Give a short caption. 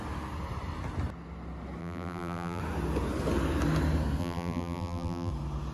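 Coach buses driving past on a highway.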